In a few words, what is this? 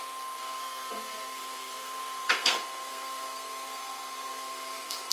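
wooden boards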